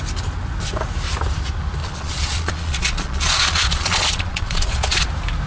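Paper rustling and light knocks as a softcover owner's manual is handled and set down on a vinyl car seat, loudest about halfway through, over a steady low rumble.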